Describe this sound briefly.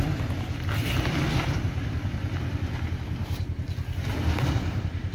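Toyota Tacoma pickup's engine running at low revs as the truck crawls over rock ledges, with tyres crunching and grinding on the rock.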